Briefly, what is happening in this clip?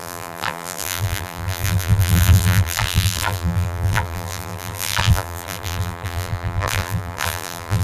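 Large kitchen knife cutting raw lamb and chopping on a wooden cutting board and bowl: irregular sharp knocks of the blade against wood.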